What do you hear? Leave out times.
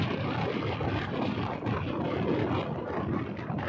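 Diesel multiple-unit passenger train running, heard on board: a steady rush and rumble of wheels on rails with frequent rattles and clicks.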